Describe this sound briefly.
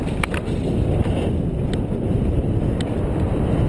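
Mountain bike descending a dirt and loose-rock singletrack at speed: steady wind rush on the microphone and tyre rumble, with frequent sharp clicks and rattles from the bike over the rough ground.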